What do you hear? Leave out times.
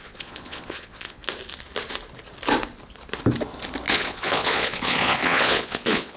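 White plastic shipping bag being crinkled and torn open by hand: scattered sharp crackles.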